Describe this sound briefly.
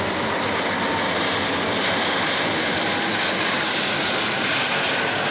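Airbus A340's four jet engines passing low overhead on approach with landing gear down.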